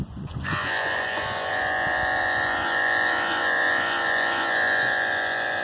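Andis electric dog clippers switched on just under half a second in, then running with a steady buzz as they trim a long spot left in the schnauzer's coat.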